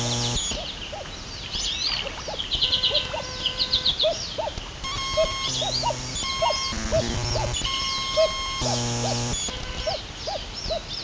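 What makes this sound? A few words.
songbirds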